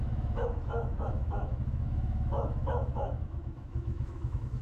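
A dog barking in two quick runs of three or four barks, over a steady low rumble.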